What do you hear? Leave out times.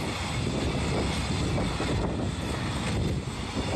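EF66 electric locomotive hauling a long container freight train past, the wagons rumbling and clattering over the rails.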